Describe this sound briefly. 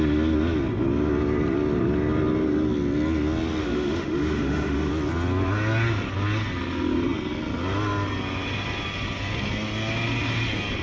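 Suzuki TS100 two-stroke single-cylinder dirt bike engine running under way on a trail ride, its pitch repeatedly rising and falling as the throttle is opened and closed.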